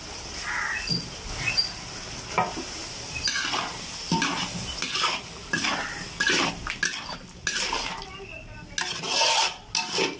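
Metal spatula stirring and scraping diced potatoes and tomatoes around a metal wok, with irregular clacks and scrapes against the pan that grow busier in the second half, over a light sizzle.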